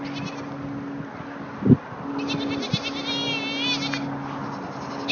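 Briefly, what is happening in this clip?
Goats bleating.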